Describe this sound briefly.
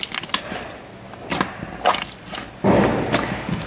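Slime being squeezed and worked by hand, giving irregular sticky clicks and pops.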